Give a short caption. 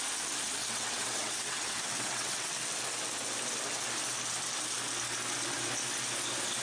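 Prewar Lionel tinplate toy train running on three-rail track: its AC motor hums steadily while the wheels and gears rattle and grind continuously.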